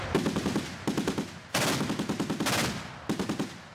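Automatic weapons fire: several bursts of rapid shots in quick succession, the live fire of a battle-inoculation exercise. The bursts stop shortly before the end.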